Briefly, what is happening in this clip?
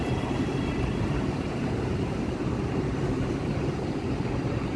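Steady low rumble, like a vehicle running.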